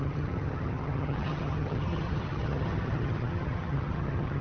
Triest, Via dell'Istria, Italy - tunnel roar
short walk into the tunnel
recorded binaural (as almost all my other recordings) with sony pcm-d50 and microphones, kindly given and made by Udo Noll